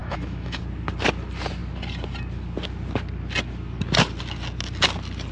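A spade cutting into grass turf and soil: irregular crunches and scrapes, a few strokes a second apart.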